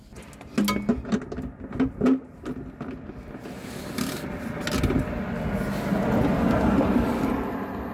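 Sharp metal clinks and knocks as a socket and extension bar are fitted to an engine sump drain plug. Then a vehicle passes, swelling over a few seconds and fading near the end.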